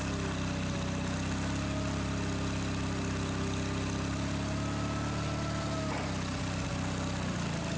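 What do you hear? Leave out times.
Ford flathead V8 engine in a tractor idling steadily.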